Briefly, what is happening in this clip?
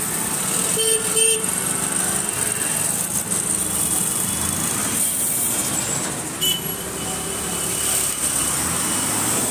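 Road traffic: vehicle engines running and passing, with several short horn honks scattered through.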